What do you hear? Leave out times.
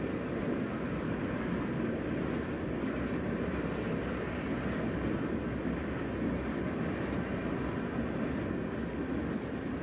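Freight train of rail tank cars rolling steadily past at close range: a loud, continuous rumble of steel wheels on the rails.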